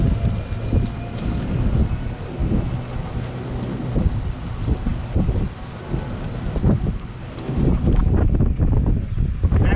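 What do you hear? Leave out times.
Golf cart driving along a paved road, with wind buffeting the microphone over the cart's running noise and irregular knocks and rattles.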